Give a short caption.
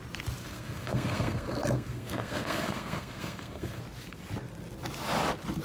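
Hands crumbling and squeezing a heap of dried cleaning-paste shavings and chunks: quiet, gritty crunching and rustling of chalky powder.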